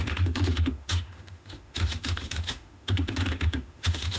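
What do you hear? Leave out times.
Typing on a computer keyboard: quick runs of key clicks with brief pauses, the typist deleting and retyping a word.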